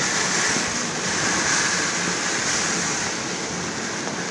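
Rice poured from a plastic sack into a plastic storage container: a steady hissing rush of grains, a little louder in the first three seconds.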